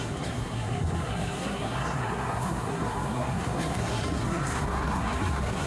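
A hooked fish splashing at the water's surface about three and a half seconds in, a few short sharp splashes, over a steady low rumble.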